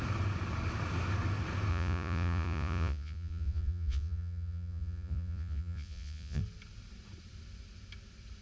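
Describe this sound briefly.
Mercedes-Benz CLK 430's V8 running with tyre and road noise as the car drives along.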